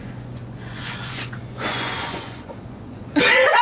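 A girl blowing hard at a row of lit candles, a few puffs of breath, then loud laughing and voices starting near the end.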